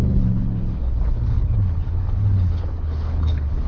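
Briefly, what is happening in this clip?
A Nissan Patrol 4WD's engine running while driving off-road.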